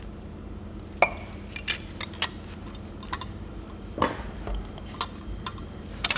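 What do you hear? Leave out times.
Stainless-steel hand lemon press squeezing lemon halves over a glass jar: scattered sharp clicks and metallic clinks, a few with a short ring, as the press's hinged cups close and knock against the jar.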